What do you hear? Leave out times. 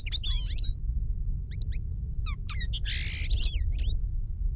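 European goldfinch and common linnet songs set against each other.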